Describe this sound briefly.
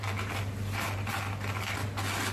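Fried beignets rolled and pressed by hand in a plate of granulated sugar.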